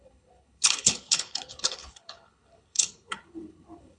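Small plastic toy pieces from a miniature laundry set, hangers among them, clicking and clacking against each other as they are handled: a quick run of sharp clicks about a second in, then two more clicks a little before the end.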